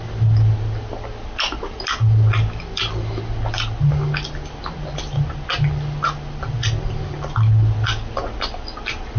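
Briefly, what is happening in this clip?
A person chewing a soft steamed bun (hoppang) with the mouth closed: faint wet mouth clicks and smacks scattered throughout, over a faint low hum.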